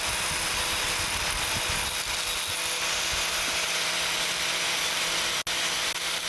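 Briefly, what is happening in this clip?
Electric angle grinder running continuously at full speed, its disc grinding a small piece of sheet steel, with a steady motor whine under the harsh grinding noise.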